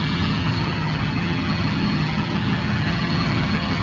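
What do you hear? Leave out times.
Ram 5500 pickup's Cummins turbo-diesel engine idling steadily, an even low hum.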